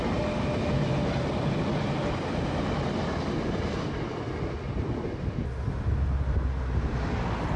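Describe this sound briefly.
Nagoya Railroad (Meitetsu) electric train running past.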